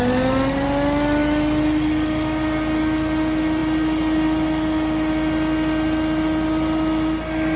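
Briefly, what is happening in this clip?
SCAG Windstorm stand-on leaf blower.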